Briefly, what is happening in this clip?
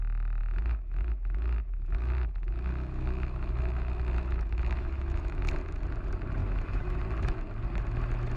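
Quad bike engine idling.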